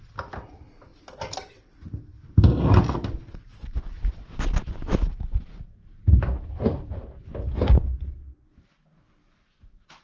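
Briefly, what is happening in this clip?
Irregular handling noise: rubbing, scraping and small knocks, with a few heavy thumps.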